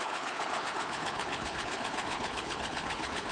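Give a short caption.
Antique farm tractor engines, a John Deere and a Massey-Harris, running at slow parade pace with a steady, rapid exhaust beat.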